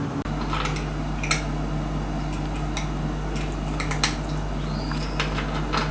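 A cat eating dry kibble from a ceramic bowl: irregular small crisp crunches and clicks, coming more often in the second half, over a faint steady low hum.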